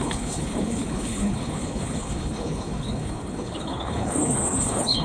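A small bird giving a run of quick, high chirps in the last two seconds or so, over a steady low background rumble.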